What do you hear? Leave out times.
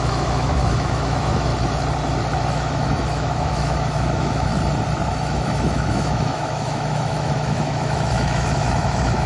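Tamco S9000 rice combine harvester running steadily while cutting rice, its Isuzu 6HK1 six-cylinder diesel and threshing machinery working under load.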